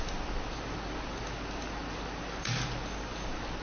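A few faint clicks, then one sharp click nearly three seconds in, from working a computer's mouse and keys while editing the timeline, over a faint steady hum.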